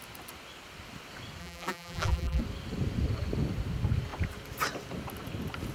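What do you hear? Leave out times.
A few faint scattered clicks.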